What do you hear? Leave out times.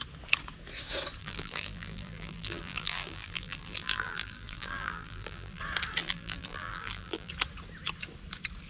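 Close-up chewing and biting: teeth tearing roasted chicken meat off the bone, heard as many small wet clicks and crunches.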